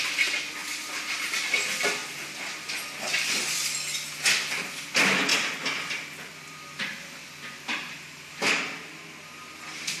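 Trash and demolition debris dropped from an excavator's demolition grapple clatter and crash into a steel trailer over the steady hum of the excavator's engine. The loudest crash comes about five seconds in, followed by single knocks about a second apart.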